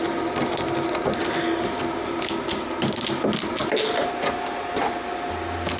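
Wood screws being driven by hand with a screwdriver into a hardwood strip, giving faint scattered clicks and creaks, a few louder ones near the middle and end, over a faint steady hum.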